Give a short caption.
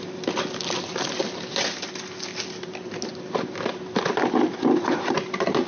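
Clear plastic shrink wrap being torn off a trading-card hobby box and crumpled by hand.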